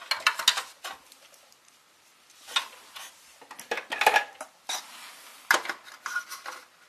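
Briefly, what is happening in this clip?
Irregular clattering and clicking of hard objects knocking together, in bursts, with short pauses.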